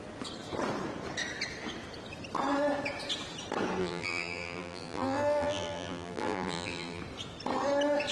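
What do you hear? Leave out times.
Tennis rally on a hard court.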